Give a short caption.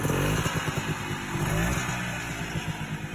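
1987 Ski-Doo Citation 250 snowmobile's small single-cylinder two-stroke engine running on a makeshift fuel supply from a bottle. It runs steadily.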